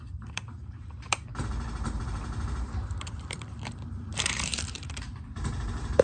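Hands handling a plastic Hot Wheels toy playset: a few sharp plastic clicks over a low handling rumble, with a brief scraping rush about four seconds in.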